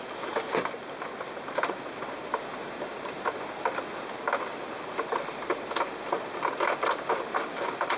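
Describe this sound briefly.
Precision screwdriver working screws out of a Nintendo GameCube's plastic case: a steady run of irregular small clicks and ticks from the bit in the screw heads, with a few louder sharp knocks as the plastic shell and the tool are handled and set down.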